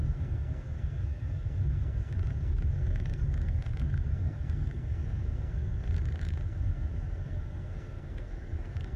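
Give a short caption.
Car driving slowly along a street, heard from inside the cabin: a steady low rumble of road and engine noise, with a few light clicks and rattles.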